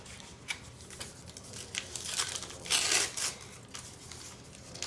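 Foil wrapper of a 1989 Upper Deck baseball card pack crinkling and tearing as it is opened by hand, in irregular bursts, the loudest about three seconds in.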